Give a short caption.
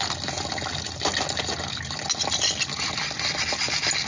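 Steel wire brush scrubbing rust off a wet metal saw part, a steady scratchy rasp broken by a few sharp knocks, with water sloshing in a tray at times.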